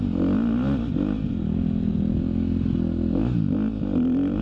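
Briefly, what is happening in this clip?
A 2013 KTM 250 XC-F's single-cylinder four-stroke engine, revving up and down as the dirt bike is ridden hard along a trail, with occasional knocks and clatter from the bike over rough ground.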